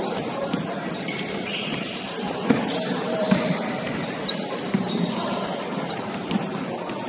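Basketball warm-up noise on a hardwood court: many short sneaker squeaks and basketballs bouncing on the floor.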